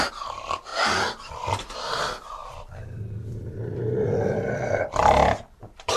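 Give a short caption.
Fishing cat growling.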